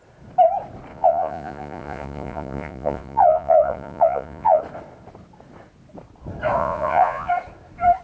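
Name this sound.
dog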